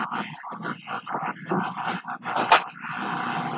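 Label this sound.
cat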